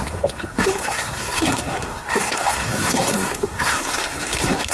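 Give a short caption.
Water splashing and trickling around a jet ski with a big flathead catfish held alongside, with irregular clicks and knocks from the line being handled against the hull.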